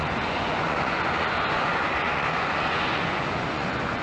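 Airbus A380's four Rolls-Royce Trent 972 turbofans on final approach: a steady jet rush over a low rumble, swelling a little about two seconds in.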